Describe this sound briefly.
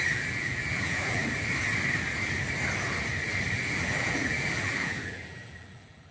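AVE Siemens S103 (Velaro E) high-speed electric train, two units coupled, passing at speed.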